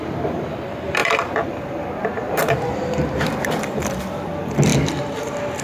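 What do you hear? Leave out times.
Motorcycle ignition key and its keychain jangling and clicking as a hand handles them, in a few short clusters.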